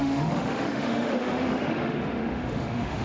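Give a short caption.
Monster truck engine running loud under throttle as the truck drives over dirt.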